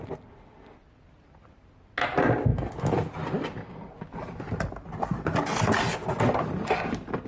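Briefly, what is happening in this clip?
Cardboard shipping box handled and opened by hand.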